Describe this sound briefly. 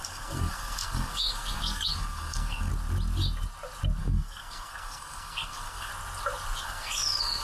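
Anna's hummingbirds feeding right at the microphone: scattered short, high chips and squeaks.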